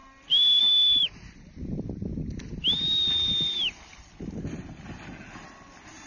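Two long, shrill whistles, each about a second long, the second starting about two and a half seconds in, from a herder urging sheep on. Between and after them, sheep splash as they jump off the bank into the water.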